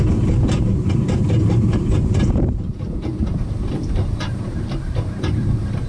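Farm tractor engine running under load while pulling a brush hog rotary mower, with frequent rattling clicks over a steady low rumble. A little under three seconds in it drops quieter and the clicks thin out.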